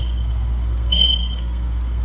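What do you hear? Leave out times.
Steady low hum under faint crackles and rustles of fingers crumbling dried cannabis buds into a tobacco-leaf wrap.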